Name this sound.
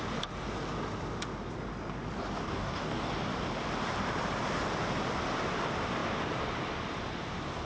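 ocean surf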